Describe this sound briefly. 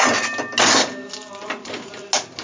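Metal spatula scraping and clinking against a steel kadai as a thick, dough-like mixture of dry fruits, gond and ghee is stirred, in a few irregular strokes with brief metallic ringing.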